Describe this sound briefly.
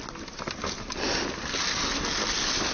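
Mountain bike riding over rough, rocky trail: tyres crunching on stones and the bike rattling in a fast, uneven run of knocks and clatters.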